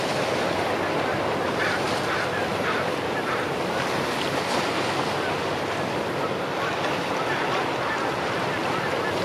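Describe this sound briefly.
Steady wash of small waves on harbour water, with some wind, as an even, unbroken rush.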